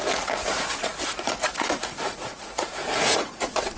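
Packing handling noise: rustling and crinkling with many small scattered knocks and clicks as a stepper motor is worked out of its foam insert in a cardboard box.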